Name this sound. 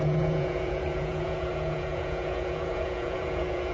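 radial arm saw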